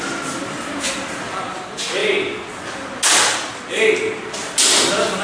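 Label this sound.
smack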